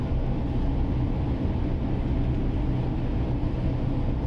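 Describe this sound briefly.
Steady running noise inside an MTR Tung Chung Line train carriage travelling at speed.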